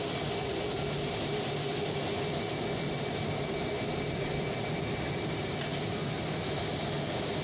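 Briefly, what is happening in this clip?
Airbus A321-231's IAE V2500 turbofan engines running at taxi thrust as the airliner taxis, a steady whine over an even rush.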